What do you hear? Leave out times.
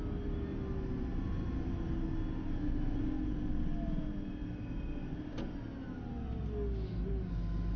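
JCB Fastrac tractor's diesel engine and drivetrain heard from inside the cab while driving: a steady low rumble with a whine that rises and falls in pitch as the tractor speeds up and slows.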